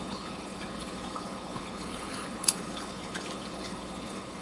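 Steady water trickle and hum of a reef aquarium's circulating water and pumps, with a single faint click about two and a half seconds in.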